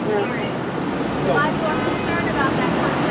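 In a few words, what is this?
street traffic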